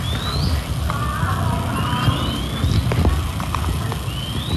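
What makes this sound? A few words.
bird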